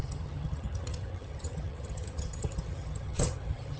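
Typing on a computer keyboard: scattered light keystrokes, with one louder click about three and a half seconds in.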